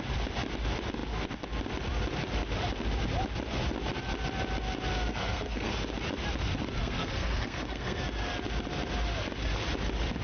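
Fireworks display: ground fountains and aerial shells going off together, a continuous rushing hiss thick with rapid crackles and pops.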